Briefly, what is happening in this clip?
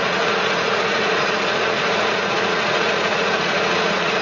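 Clausing 6903 metal lathe running, with a solid carbide boring bar cutting inside a small bore in the spinning part.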